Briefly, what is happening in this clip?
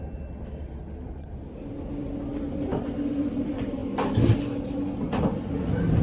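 Inside a moving Stadler MIKA electric regional train: the low rumble of the running train.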